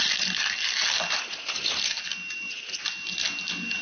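Foil wrapper of a 2014/15 SP Authentic hockey card pack being torn open and crinkled in the hands: dense irregular crackling, busiest in the first two seconds, then thinner rustling as the cards come out.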